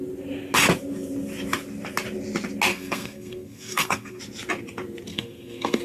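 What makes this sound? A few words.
DVD case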